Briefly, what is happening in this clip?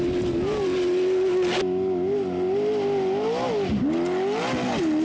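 Class 1 unlimited desert race buggy's engine at hard throttle, the note rising and falling as it revs over jumps and through the sand, in several short passes cut together abruptly.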